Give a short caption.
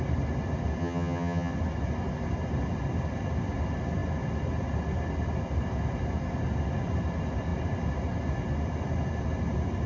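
Steady cabin noise inside an Embraer ERJ-145XR regional jet: a constant rumble and rush of jet engines and airflow, with several steady high whining tones over it from its tail-mounted Rolls-Royce AE 3007 turbofans.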